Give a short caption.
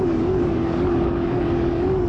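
Racing hydroplane's engine running at full speed, heard on board over rushing wind and spray. The engine note is steady.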